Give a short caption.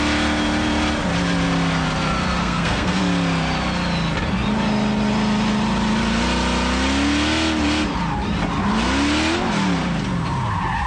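LS3 V8 engine of a race-prepared Mazda Miata at track pace, heard from inside the cabin.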